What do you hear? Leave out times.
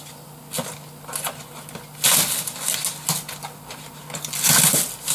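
Kitchen knife chopping the green tops of a Japanese long onion on a cutting board.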